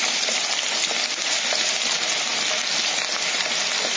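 Chopped onions sizzling steadily in hot oil in a kadhai, with a wooden spoon stirring through them.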